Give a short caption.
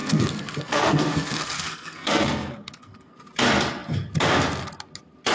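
Close handling noise: black plastic sheeting rustling and crackling while crumbly white material is broken up by hand.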